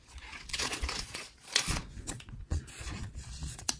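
Trading cards being handled and one slid into a soft plastic sleeve: faint crinkling of the sleeve with a few light clicks and taps of card stock.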